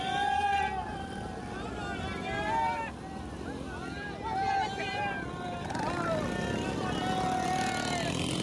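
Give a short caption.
Motorcycle engines and road noise of a moving procession.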